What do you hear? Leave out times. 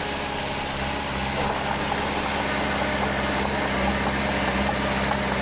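Heavy earthmoving machine's diesel engine running steadily, with a thin whine over the engine note.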